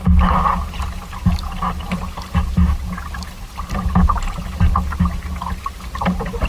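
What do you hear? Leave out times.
Kayak paddle strokes on calm water.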